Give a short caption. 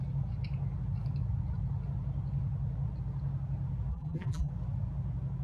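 A person chewing a mouthful of rice and lamb, with small wet mouth clicks, over a steady low hum.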